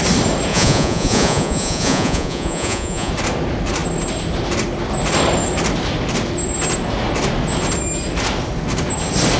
Punta Arenas, Región de Magallanes y de la Antártica Chilena, Chile - storm log - seaweed drying process 02
Seaweed drying process, wind = thunderstorm
"The Natural History Museum of Río Seco is located 13.5 km north (av. Juan Williams) of the city of Punta Arenas, in the rural sector of Río Seco, within the facilities of Algina SA; a seaweed drying Company, which have kindly authorized the use of several of their spaces for cultural purposes, as long as they do not interfere with the output of the Company. These facilities were built largely between 1903 and 1905, by the The South America Export Syndicate Lta. firm."